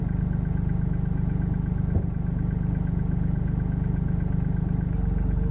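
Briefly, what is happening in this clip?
Summit TX25 compact tractor engine running at a low idle.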